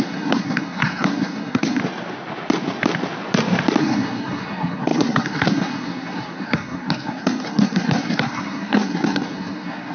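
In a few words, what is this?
fireworks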